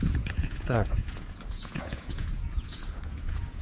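Footsteps on an asphalt lane, a steady series of short knocks a couple of times a second, with low wind rumble on the microphone.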